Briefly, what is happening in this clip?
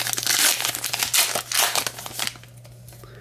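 Baseball trading cards and a foil pack wrapper being handled.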